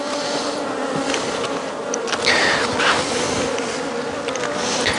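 Honeybees buzzing around an open nucleus hive, a faint steady hum of many wings.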